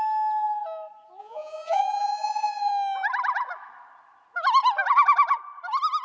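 Common loon calling: long wailing notes that glide up and then hold steady, then from about three seconds in, rapid warbling tremolo calls.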